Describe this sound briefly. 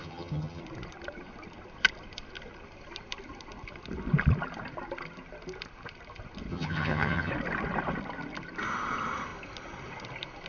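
Scuba breathing underwater.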